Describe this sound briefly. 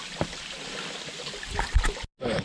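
Small creek water trickling over rock, a steady hiss.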